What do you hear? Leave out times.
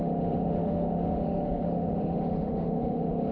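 Motorcycle engine running at cruising speed as a steady drone.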